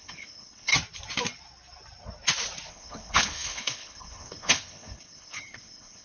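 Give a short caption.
Dodos, a chisel-bladed pruning pole, chopping into oil palm frond bases.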